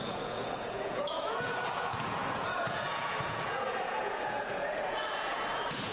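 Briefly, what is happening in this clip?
Indoor volleyball rally: repeated sharp hits of the ball off players' hands and arms, ringing in a large gym hall, with players shouting calls over them.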